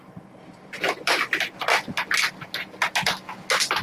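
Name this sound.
plastic bag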